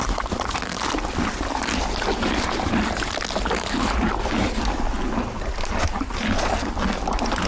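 Zebra chewing a mouthful of leafy greens, with irregular crunches several times a second as it bites and grinds.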